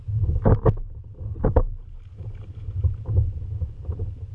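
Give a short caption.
Low, uneven rumble of water against a Hobie Revo kayak's hull, picked up by a camera mounted on the kayak.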